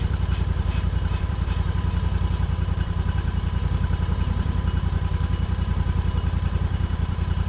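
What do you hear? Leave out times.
Gasoline engine on a homebuilt bandsaw mill idling steadily.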